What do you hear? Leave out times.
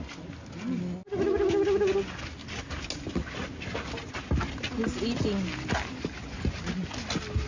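Indistinct chatter of people on a hiking trail, with scattered sharp clicks and knocks over a steady background hiss.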